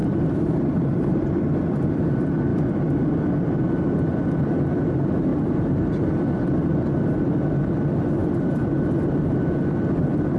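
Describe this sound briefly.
Steady drone of an aircraft in flight, heavy in the low range, with a faint high whine held on one pitch.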